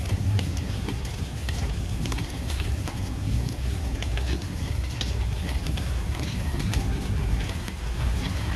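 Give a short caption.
Rain and water dripping onto wet, hail-covered ground: a steady hiss with many small drop ticks.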